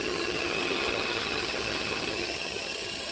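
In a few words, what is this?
drill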